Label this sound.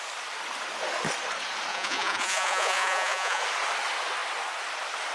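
waves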